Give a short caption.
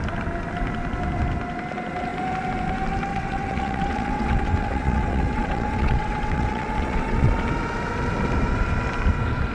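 Electric skateboard motors whining, the whine rising in pitch as the board speeds up, holding steady.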